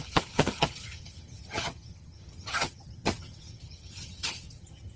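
Sharp knocks and clacks of trap tubes being handled and set down on the ground: a quick run of about half a dozen in the first second, then single knocks every second or so.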